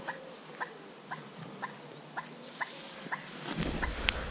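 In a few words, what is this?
dog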